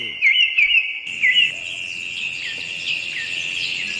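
Birds and insects in a backing nature track: quick, short falling chirps at about three a second over a steady high insect trill. The chirps thin out to an occasional one after about a second and a half.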